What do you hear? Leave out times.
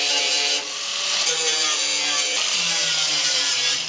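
Angle grinder grinding down tack welds on a steel sheet-metal patch disc welded into a school bus body.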